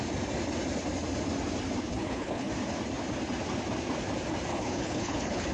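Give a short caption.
Two ST40s diesel locomotives hauling a freight train of open coal wagons pass by.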